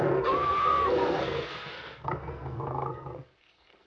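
Lion roaring, loud for about two seconds, then weaker, and cutting off about three and a half seconds in.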